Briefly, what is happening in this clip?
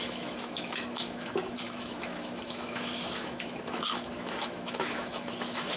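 Close-up eating sounds of people chewing crispy deep-fried chicken and rice: irregular sharp clicks and smacks of chewing and biting, over a faint steady hum.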